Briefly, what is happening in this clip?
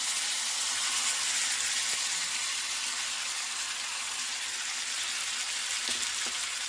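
Hot oil with cumin seeds and green chillies sizzling in a kadai as sliced raw potatoes are tipped in from a bowl: a steady frying hiss, with a few faint clicks.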